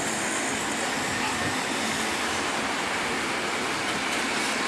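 Steady background noise with no distinct events.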